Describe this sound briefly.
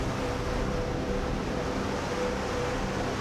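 Ocean surf breaking and washing up the beach, a steady rushing noise.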